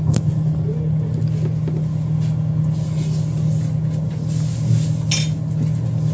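A steady low engine rumble, like a heavy vehicle running, with a few faint clicks over it.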